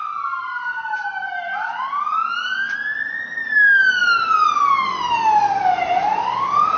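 Emergency vehicle siren wailing, its pitch rising and falling in slow sweeps of about two seconds each way, louder from about three and a half seconds in.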